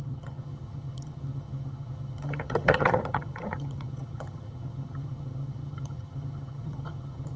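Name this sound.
computer keyboard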